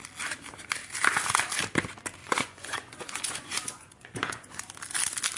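Yu-Gi-Oh blister pack and its foil booster wrapper crinkling in the hands and being torn open, in quick irregular rustles and rips.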